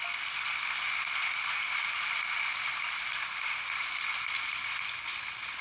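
Steady hiss-like noise, strongest in the upper middle range, with a few faint clicks, slowly fading near the end.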